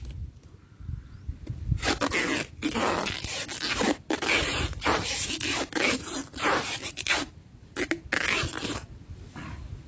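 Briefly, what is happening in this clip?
Plastic sheeting rustling and scraping in a quick run of short bursts as it is wound tightly around a dug-up shrub's root ball.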